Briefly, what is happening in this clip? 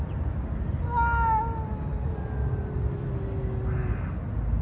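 Two cats in a face-off, yowling long, drawn-out, wavering threat calls at each other: a territorial standoff before a fight.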